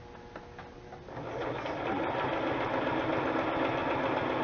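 Electric sewing machine, run from a foot pedal, stitching around a paper tag pocket with lace on it. It starts about a second in and runs at a steady speed.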